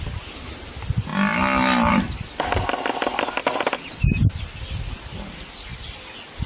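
African buffalo bellowing in distress as hyenas eat it alive: a short moaning call about one and a half seconds in, then a longer call right after. A brief low thump follows about four seconds in.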